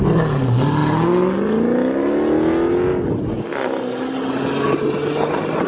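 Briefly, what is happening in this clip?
Car engine accelerating hard.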